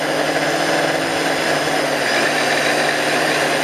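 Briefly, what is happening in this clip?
A drone's motors and propellers running steadily, heard through the onboard camera's microphone as a loud, constant whirring drone whose pitch wavers only slightly.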